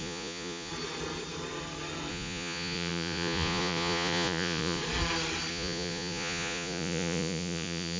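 Homemade DJI F450 quadcopter's brushless motors and propellers whirring steadily in a low hover, growing slightly louder around the middle.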